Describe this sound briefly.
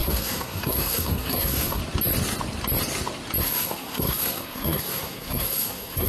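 LF 90 paper cup forming machine running.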